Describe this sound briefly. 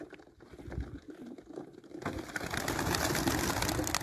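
Male racing pigeons cooing and shifting in wooden transport crates, with scattered light taps and clicks.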